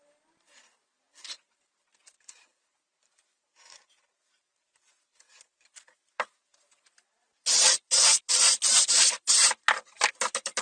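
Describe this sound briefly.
Power drill-driver driving screws into a chipboard base plate: a run of short trigger bursts.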